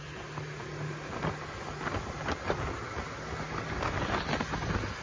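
Twin outboard motors of a speedboat running at speed with a steady drone, under a rush of water past the hull and wind buffeting the microphone. The wind and water noise grows louder toward the end.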